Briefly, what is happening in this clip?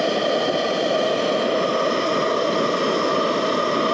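Trangia stove's gas-converter burner running full under a pan of water as it heats to a rolling boil: a steady burner roar.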